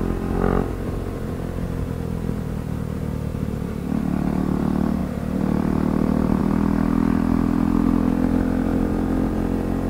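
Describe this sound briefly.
KTM RC 390 single-cylinder engine heard from the saddle while riding.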